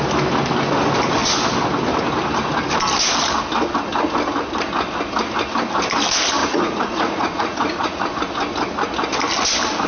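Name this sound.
spray nozzle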